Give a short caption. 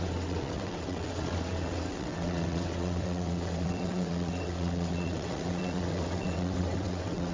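Kubota DC70 Plus rice combine harvester running steadily under load while it cuts and threshes rice. Its diesel engine drones low, with a dense machinery noise from the cutting and threshing works over it.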